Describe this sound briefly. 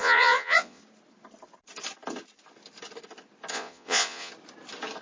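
Scattered light clicks, taps and scrapes of metal parts being handled as an AirDog fuel lift pump is fitted to its mounting bracket on a workbench.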